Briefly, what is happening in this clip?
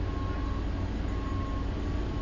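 Heavy diesel paving equipment and trucks running steadily.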